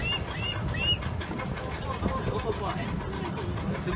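A bird calling a quick run of short whistled notes, each rising and falling, in the first second, over a steady low rumble.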